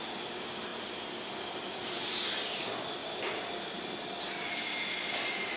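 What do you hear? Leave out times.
Semi-automatic plastic bagging machine running with a steady mechanical hum.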